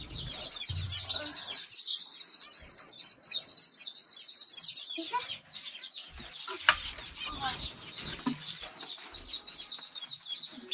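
Mixed aviary birds, cockatiels, finches and java sparrows, chirping and calling in a dense, continuous chatter. A sharp knock comes about six and a half seconds in.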